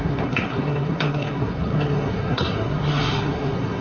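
Metal spoon clinking against a ceramic bowl as kinilaw is stirred and scooped, four sharp clinks spread out, with a short soft scrape about three seconds in. A steady low hum runs underneath.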